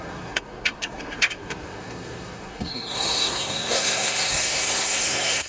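Cordless drill spinning a small wire wheel brush against the rusty steel of a mattock head, scouring off rust. The drill whines under a loud, harsh scratching that cuts off suddenly near the end. Before the drill starts, a few sharp clicks.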